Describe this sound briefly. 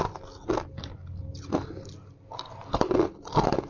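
Frozen honey ice being bitten and crunched between the teeth close to the microphone.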